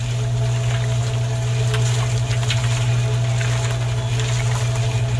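Small electric motor of a miniature homemade concrete mixer, switched on with a click and then running with a steady hum.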